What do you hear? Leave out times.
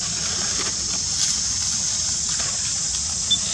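Steady high-pitched insect drone in the forest.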